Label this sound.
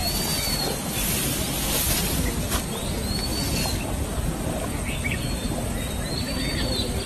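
bird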